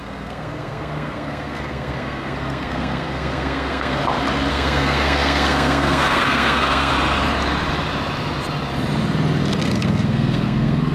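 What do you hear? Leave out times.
A motor vehicle driving past.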